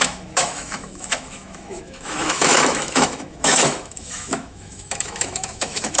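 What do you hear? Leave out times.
Plastic clicks and knocks from a Brother DCP-T420W printer's paper tray and tray cover being handled and pushed back into the printer.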